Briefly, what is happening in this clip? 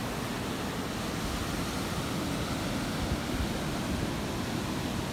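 Ocean surf breaking and washing up the beach, a steady rushing noise, with wind rumbling on the phone's microphone.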